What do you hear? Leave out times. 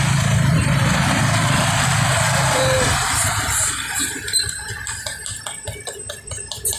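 A vehicle passing by.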